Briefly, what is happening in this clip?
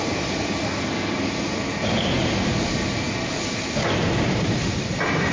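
Steady machinery noise and hum echoing in a large factory hall.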